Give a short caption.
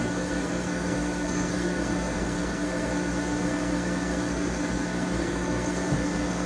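Steady hum of a running reef aquarium's equipment, several fixed tones over a low pulsing rumble.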